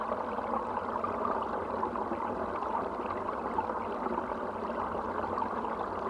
Water resonating in the pond's outlet pipe, Údolní, Praha, Czechia - Hydrophone recording of the water resonating in the outlet pipe
The same sound as above but recorded underwater with a hydrophone.
Praha, Česko